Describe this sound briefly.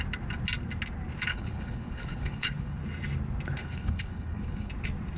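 New steel drain plug being threaded by hand into the oil pan of a Mercedes W126 300SD.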